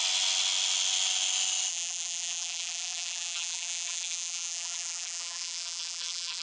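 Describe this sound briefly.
Makita jigsaw cutting a wooden board: after a few light knocks.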